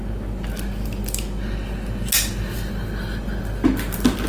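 Low steady room hum with one sharp click about halfway through, and a few fainter small clicks and brief mouth noises.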